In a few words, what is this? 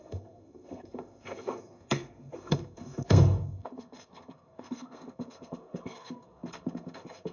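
marker pen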